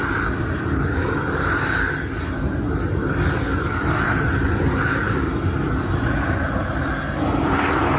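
GrillBlazer Grill Gun propane torch burning at full flow, a loud steady rush of the gas jet and flame. It shuts off suddenly near the end.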